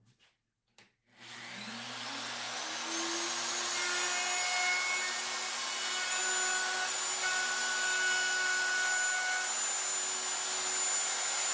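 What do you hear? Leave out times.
DeWalt router with a flush trim bit running, trimming the edge of an MDF layer flush with the plywood below.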